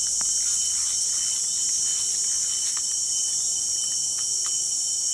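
A dense, steady chorus of insects: a loud high-pitched hiss that never lets up, with one thin steady whistle-like tone running through it and a few faint ticks.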